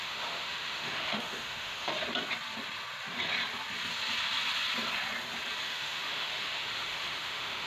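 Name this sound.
frying food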